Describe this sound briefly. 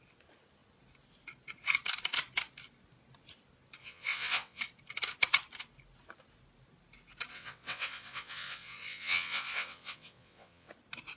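Utility knife blade carving into a crumbly bar of dark soap.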